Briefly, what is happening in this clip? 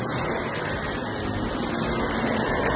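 Shark Navigator upright vacuum running steadily on a rug.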